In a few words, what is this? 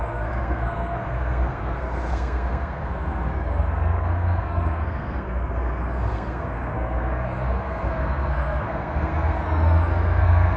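engine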